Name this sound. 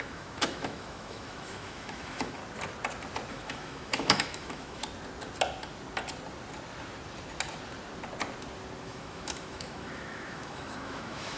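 hand tool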